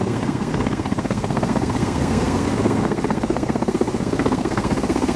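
Kamov Ka-52 attack helicopter hovering close by, its coaxial rotors running with a steady, fast, even rotor beat.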